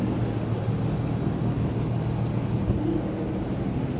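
A car engine idling steadily, a low even hum under a wash of outdoor noise.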